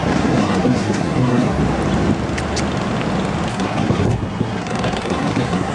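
Wind buffeting the camera's microphone, a gusty low rumble that rises and falls unevenly.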